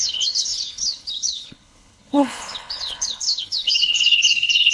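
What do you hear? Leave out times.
Songbirds chirping in quick repeated calls.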